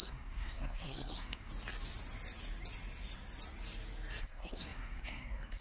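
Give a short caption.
Baby pigeon (squab) making begging calls while being hand-fed.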